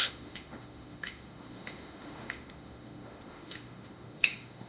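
A baby chewing and mouthing soft cantaloupe, making scattered wet smacks and clicks, the loudest a quarter second in and again near the end.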